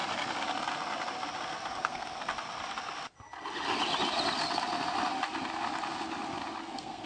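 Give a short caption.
Electric motors of remote-control trucks whining and rising in pitch as they accelerate, several times over, with the crunch of tyres on gravel. The sound cuts off suddenly a few times between takes.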